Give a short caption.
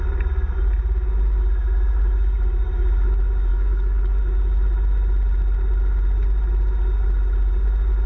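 Yamaha Zuma 125 scooter's single-cylinder four-stroke engine running hard during a burnout, the rear tyre spinning on concrete.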